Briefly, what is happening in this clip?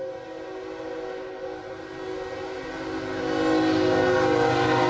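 Locomotive air horn.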